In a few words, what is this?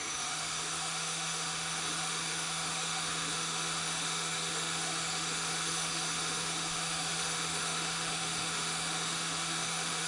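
heat gun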